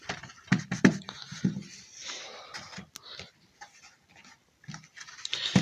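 DVD packaging being handled: a cardboard sleeve and paper art cards rustling, with irregular taps and clicks in the first couple of seconds and softer rustling after.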